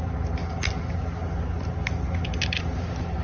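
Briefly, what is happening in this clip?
Cera+ PRO portable espresso machine running with a steady low hum as it brews. Scattered light clicks.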